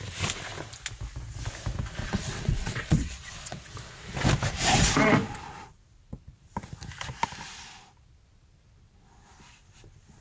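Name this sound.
handling noise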